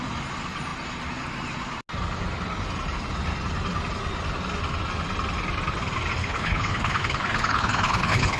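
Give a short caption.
Model railway train running along the layout's track, getting louder as it comes closer.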